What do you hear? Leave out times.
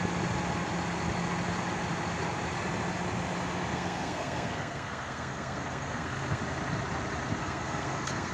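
Valtra tractor's diesel engine running steadily as it reverses a trailer.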